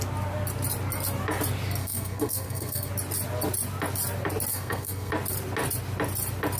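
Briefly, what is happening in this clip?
Wooden rolling pin rolling out a roti on a wooden board.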